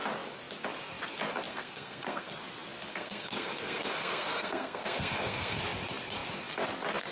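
Handwriting: a pen scratching and tapping in many short strokes, with a few faint high squeaks.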